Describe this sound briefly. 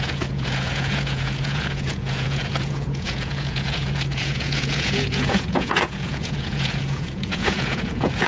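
Hands laying fillings on a sheet of gim for kimbap: light crackling and rustling over a steady low hum.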